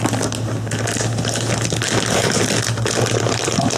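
Plastic packaging crinkling as it is handled, a continuous run of small crackles that grows busier after the first second or so.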